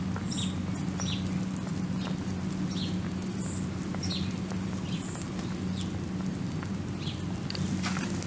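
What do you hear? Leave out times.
Large pot of beef leg and tail soup boiling hard over an open wood fire: a steady low bubbling rumble with scattered crackles and pops from the burning wood.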